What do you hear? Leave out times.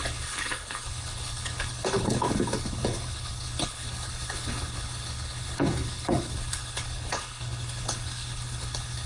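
Wooden spatula stirring a wet mix of fish and vegetables in a skillet.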